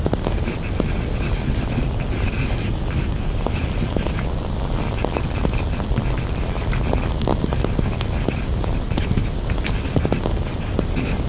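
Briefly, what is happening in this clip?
Pen scratching across paper in short runs of writing strokes, broken by brief pauses, with scattered small pops and crackles from a burning candle.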